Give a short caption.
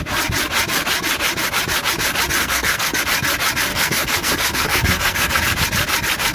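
Cast-iron exhaust manifold's mating face being sanded by hand with coarse abrasive paper on a sanding block, in fast, even back-and-forth strokes that rasp steadily. This is the slow job of truing the rusted, pitted face flat so that it will seal.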